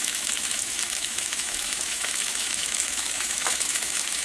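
Diced onion and green bell pepper sizzling in hot oil in a wok: a steady hiss with frequent crackling pops.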